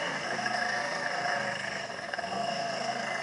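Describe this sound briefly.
ATV engine running under load with a steady whine while the quad wades through water.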